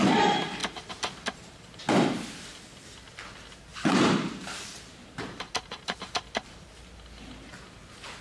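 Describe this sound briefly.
A taekwondo student performing a form.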